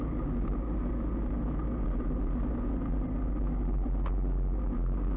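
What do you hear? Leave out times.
Loud, steady traffic noise from a moving motorbike: engines of the bike and the scooters around it running, with heavy low wind rumble on the microphone and a steady hum over it.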